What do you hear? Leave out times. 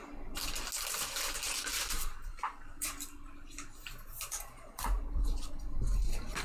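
Foil trading-card pack wrappers being torn open and crinkled by hand, with cards rustling as they are handled and flipped through.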